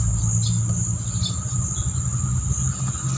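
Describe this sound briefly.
Steady high-pitched insect chorus, with short chirps now and then and a low rumble beneath.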